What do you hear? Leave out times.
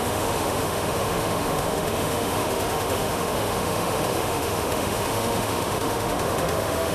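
Briggs & Stratton engine of a DR Power Wagon dump cart running steadily.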